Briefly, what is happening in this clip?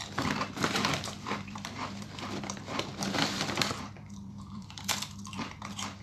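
A person biting into and crunching a ridged potato crisp close to the microphone.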